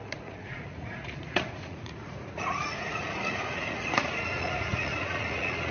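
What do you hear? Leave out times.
A few faint clicks.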